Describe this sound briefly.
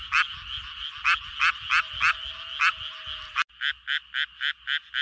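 Male Japanese tree frogs giving their mating call in a chorus.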